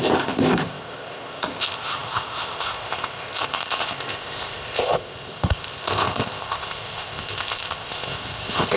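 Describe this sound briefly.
Irregular scrapes, rustles and light knocks in short clusters: handling noise as the camera is moved against the table saw's metal parts and plastic dust shroud.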